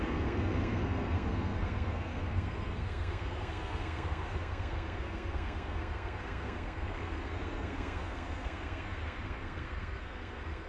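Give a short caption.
Airbus A321-231 jet engines running.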